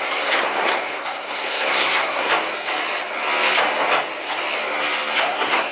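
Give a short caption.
Steel utensil blanks ground against an abrasive wheel on a bench electric motor: a loud, harsh grinding hiss that swells each time a piece is pressed to the wheel and eases as it is moved.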